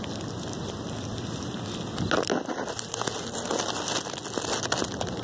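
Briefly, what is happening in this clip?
Miniature schnauzer puppies chewing and gnawing raw chicken on the bone, a run of small wet crackling and crunching clicks.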